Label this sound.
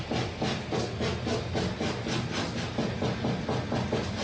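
drawing strokes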